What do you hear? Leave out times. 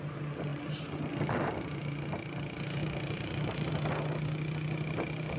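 Heavy MAN truck's diesel engine running at a low, steady pace while it hauls a multi-axle low trailer, with irregular clicks and knocks over the hum.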